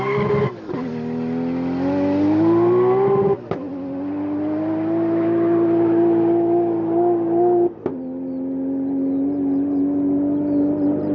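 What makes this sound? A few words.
car engine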